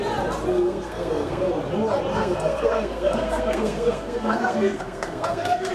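Indistinct chatter of several men's voices talking over one another, with no clear words.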